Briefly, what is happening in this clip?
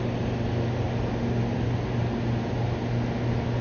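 Steady rush of water pouring through a dam's open floodgates, with a steady low hum underneath.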